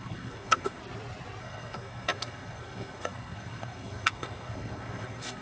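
Small metal pick clicking and scraping against the edge of an antique bellows as dry, rotted leather and old tacks are pried off: a handful of sharp clicks, some in quick pairs, and a brief scrape near the end, over a steady low hum.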